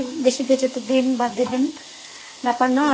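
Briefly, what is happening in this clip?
Sliced onions, garlic and green chillies sizzling in hot oil in an aluminium pan, stirred with a wooden spoon. A woman's voice talks over it in three stretches, with the sizzle heard alone in short gaps.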